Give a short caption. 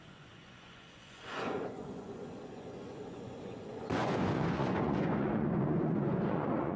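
A large firework exploding.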